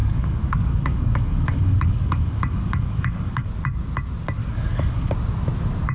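Rubber mallet tapping a new output shaft seal into a BMW rear differential housing: light, even taps about three a second, each with a short ring, starting the seal straight in its bore without a seal driver.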